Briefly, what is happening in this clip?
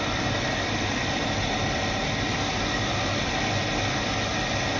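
Wood lathe spinning a wooden shovel handle while it is hand-polished, giving a steady whirring hiss with a steady motor hum.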